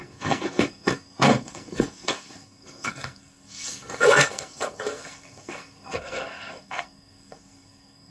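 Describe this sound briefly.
Cardboard and packaging of a DJI Mini 2 retail box being handled as it is opened: irregular rustles and scrapes as the lid and a white inner tray come out, with several sharper knocks of cardboard.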